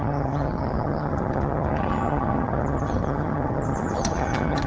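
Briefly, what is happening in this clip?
Scattered sharp taps and clicks of a carrion crow's beak pecking shrimp from a tray, over a steady low rumble, with faint chirps of small songbirds.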